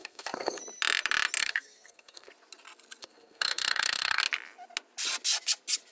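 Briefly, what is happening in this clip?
Rubber mallet tapping a large ceramic floor tile down into its adhesive bed, in bursts of rapid knocks with short pauses between.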